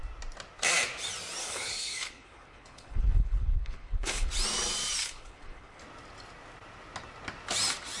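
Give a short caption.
Cordless drill/driver with a half-inch socket backing bolts out of a sleeper sofa's back panel: four short runs, each a whine that rises and falls in pitch, with low knocks between them.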